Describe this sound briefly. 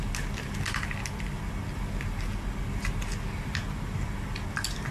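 A metal spoon scraping and clicking against a plastic cup while someone eats ice cream with chocolate sauce, with scattered small clicks and wet mouth sounds of eating.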